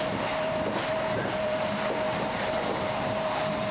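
Inside the carriage of a Chinese D-series high-speed train running along the line: a steady rush of wheel and track noise, with a constant whine held at one pitch and faint scattered knocks.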